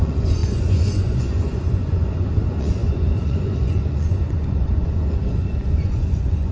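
Amtrak Superliner passenger cars rolling past, a steady low rumble of wheels on the rails.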